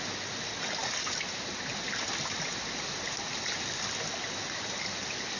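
Sulfuric acid electrolyte trickling steadily out of an upturned 12-volt lead-acid car battery into a plastic tub as the battery is drained, with a few light ticks.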